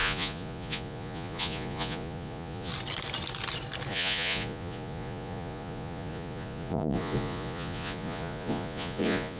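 Small metal hardware, an Allen wrench and screws, jingling inside a clear plastic bag as it is handled, in several short spells in the first half. A few light knocks follow later.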